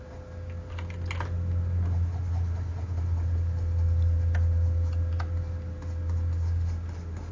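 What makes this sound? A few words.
computer keyboard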